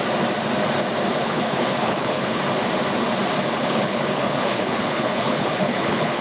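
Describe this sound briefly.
Steam locomotive boiler blowdown.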